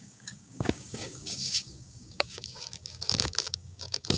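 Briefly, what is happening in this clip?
Handling noise from a phone camera: fabric rustling and scattered clicks and scrapes as it comes out of a pocket.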